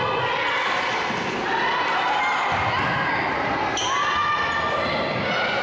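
A volleyball being served and struck during a rally on a gym floor, a few sharp hits over voices of players and spectators calling out and cheering.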